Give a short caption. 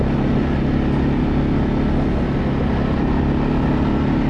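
Segway Snarler AT6 L ATV's 570 cc single-cylinder four-stroke engine running steadily under way.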